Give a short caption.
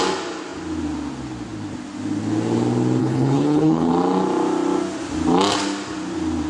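2017 Porsche Cayenne S E-Hybrid's supercharged V6 revved while standing, through a Fi Exhaust valvetronic exhaust: a few quick throttle blips.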